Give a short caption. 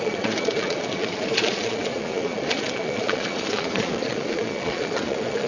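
Steady hum and water noise of a fish room's aquarium filters and aeration, with scattered light clicks and a thin steady high whine underneath.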